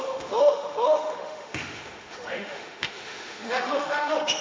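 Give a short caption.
Futsal ball kicked and bouncing on a sports hall floor, with players' shouts echoing in the hall.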